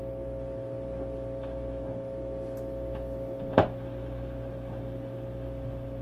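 1940 Zenith 10S464 ten-tube radio on reduced Variac voltage, giving a steady power-supply hum and faint static through its speaker while the dial is tuned. A few light clicks, and one sharp crack a little past halfway.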